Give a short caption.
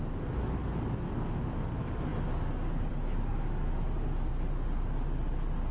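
A train running, a loud, steady noise throughout.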